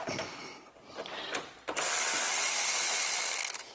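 Cordless electric ratchet spinning out the bolts that hold the radiator to the fan assembly: a few short bursts and a click, then a steady run of about two seconds from halfway in.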